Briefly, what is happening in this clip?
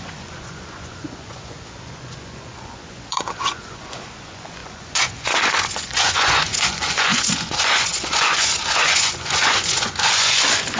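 Salt being ground over raw steaks from a hand-held salt grinder.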